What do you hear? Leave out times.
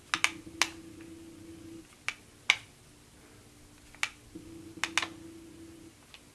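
Terviiix hair crimper's plates clicking shut as it is pressed down along a strand of hair: about a dozen sharp clicks at uneven intervals, some in quick pairs.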